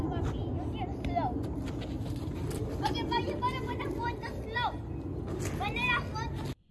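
Outdoor yard ambience: small birds chirping in short bursts over a steady low rumble, cutting off abruptly about six and a half seconds in.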